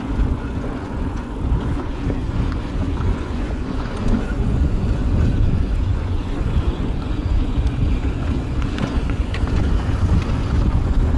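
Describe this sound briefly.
Wind buffeting the microphone over the rumble of mountain bike tyres rolling down a dirt trail at speed, with scattered small clicks and knocks.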